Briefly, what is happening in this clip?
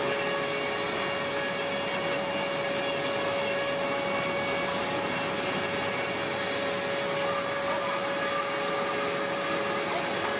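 CNC spindle with an end mill cutting into a white stone workpiece under water coolant: a steady grinding hiss.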